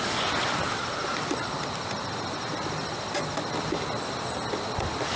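Insects trilling steadily and high in the background. A few soft clicks and handling noises come from a medium-format film camera on a tripod as its controls are set.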